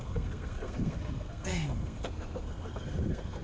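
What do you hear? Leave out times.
Wind buffeting an action camera's microphone on a moving stand-up paddleboard.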